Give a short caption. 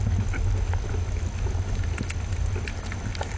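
Muffled underwater rumble of water moving around a camera housing as a freediver swims, swelling and easing. Faint scattered clicks run through it, with a few short muffled bursts.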